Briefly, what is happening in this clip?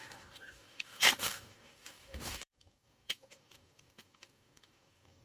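A series of sharp chopping strikes.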